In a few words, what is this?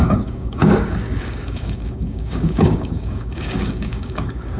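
plastic toy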